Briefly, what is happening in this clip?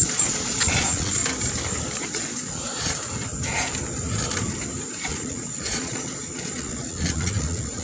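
Insects trilling steadily on one high pitch over a low, uneven rumble.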